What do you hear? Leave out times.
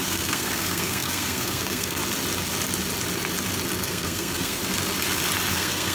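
Sweet potato leaves sizzling in hot oil in a wok as they are stir-fried with a wooden spatula: a steady loud hiss over a constant low hum, with a few light knocks of the spatula.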